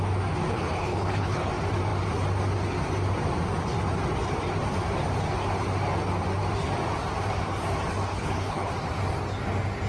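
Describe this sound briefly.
Steady running noise inside a moving metro train car: an even rushing noise over a continuous low hum.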